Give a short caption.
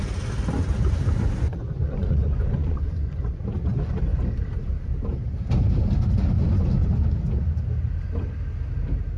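Inside a truck cab while driving on a wet, rough road: a steady low engine and road rumble with frequent knocks and rattles as the truck jolts over the bumps.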